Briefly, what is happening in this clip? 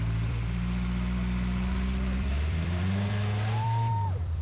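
Modified off-road 4x4 truck's engine revving under load as it climbs, its pitch rising and holding high, rising again.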